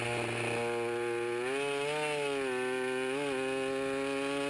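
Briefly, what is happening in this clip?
Kawasaki KR150's single-cylinder two-stroke engine at high revs on a track lap. Its pitch climbs steadily and drops sharply at each upshift.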